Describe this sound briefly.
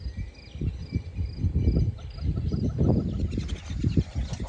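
Outdoor ambience.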